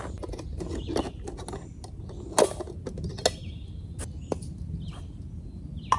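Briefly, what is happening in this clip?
Scattered clicks, knocks and rustles of camping gear being handled.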